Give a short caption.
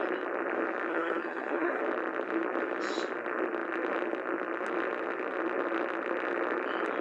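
Steady static hiss from an AM radio tuned to 1430 kHz, with no programme audio coming through, just noise with a few faint crackles.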